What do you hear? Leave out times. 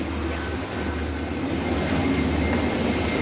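Steady rushing noise and low hum of a Boeing 777's cabin air-conditioning at the gate during boarding, with a thin steady whine.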